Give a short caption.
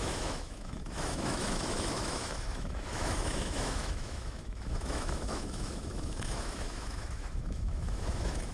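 Skis scraping and carving over firm piste snow through a run of turns, with wind rushing on the microphone.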